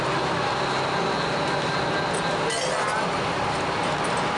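Light clinks of glasses, cups and utensils being handled as drinks are made, with a sharper clink about three seconds in, over steady street noise and background voices.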